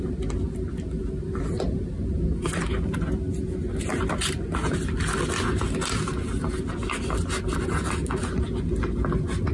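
Paper bills and clear plastic cash-envelope pouches being handled in a ring binder: quiet rustling and crinkling with scattered small taps and ticks, over a faint steady hum.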